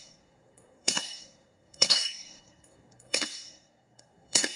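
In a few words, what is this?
pistol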